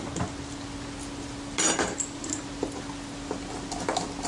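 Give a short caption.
Scattered small metallic clicks and clinks of tweezers and a metal strap-lug bracket being worked into place on a Kodak Retina IIIC camera body.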